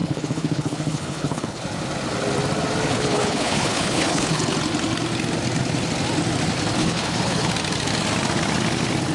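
Vintage motorcycle engines running. A close engine idles with a fast, steady beat until about one and a half seconds in, when its sound falls away as it moves off. Then a denser mix of several engines follows as the next machines ride up, one briefly rising in pitch.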